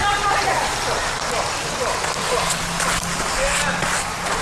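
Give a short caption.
A mini golf putter tapping a ball.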